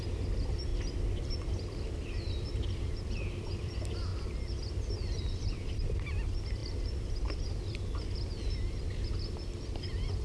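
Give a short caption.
Birds calling over and over in short, downward-sliding cries, over a steady low rumble.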